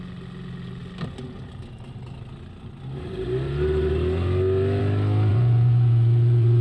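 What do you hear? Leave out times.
Mercury 15 hp outboard motor running at low throttle.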